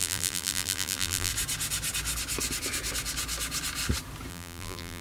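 Kitchen paper rubbed quickly back and forth over the gloss-painted plastic of a scale model kit, wiping off a dried panel wash, in even rhythmic strokes that stop about four seconds in.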